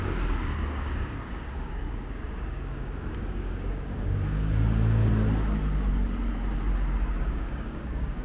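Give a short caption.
Three road vehicles pass one after another, each a rise and fall of tyre noise with engine hum.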